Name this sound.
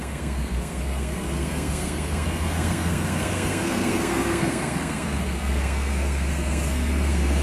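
truck traffic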